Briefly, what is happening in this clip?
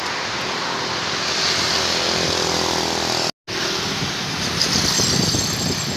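Wind rushing over the microphone of a camera on a moving bicycle, mixed with road traffic noise.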